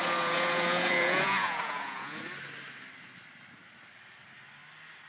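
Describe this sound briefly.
Two-stroke snowmobile engine accelerating as the sled comes past.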